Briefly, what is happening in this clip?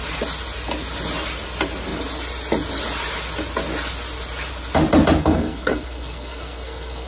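Chicken and tomatoes sizzling in oil in a metal karahi, stirred with a wooden spatula that scrapes and knocks against the pan.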